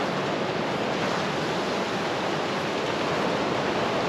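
Surf breaking on an offshore rock reef, heard as a steady, even rushing of water.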